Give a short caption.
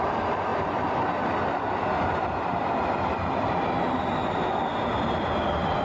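RET SG2/1 light-rail metro train running past at close range.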